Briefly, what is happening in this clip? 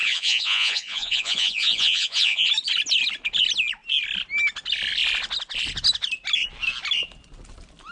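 Birds calling and squawking.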